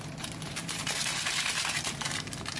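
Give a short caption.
Plastic seasoning packet crinkling as its dried flakes are shaken out over a pot of boiling ramen.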